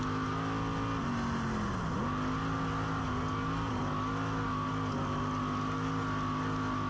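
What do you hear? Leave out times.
Stock car's V8 engine heard from inside the cockpit, running loud and continuous.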